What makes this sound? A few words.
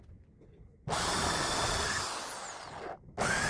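electric drill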